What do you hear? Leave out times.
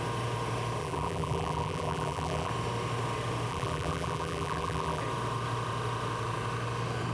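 SuperMax 37x2 double drum sander running steadily as a twisted board feeds through under its sanding drums.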